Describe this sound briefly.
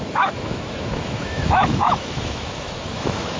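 Surf washing in over the shore, with wind buffeting the microphone. A small Lhasa Apso gives a few short, high barks over it.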